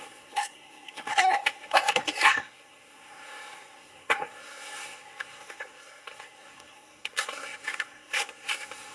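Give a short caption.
Stainless camping cookware clinking and rattling as a cup and kettle are handled by a small folding stove, with paper rustling as a drip-bag coffee is opened and hung on the cup.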